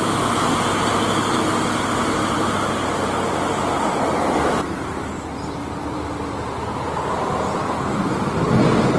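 Heavy truck traffic: diesel truck engines and tyre noise on a highway, the sound changing abruptly about four and a half seconds in to quieter traffic around trucks at a toll gate. An engine grows briefly louder near the end.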